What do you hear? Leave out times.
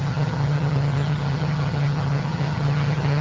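A steady low hum from a running machine, even and unchanging throughout.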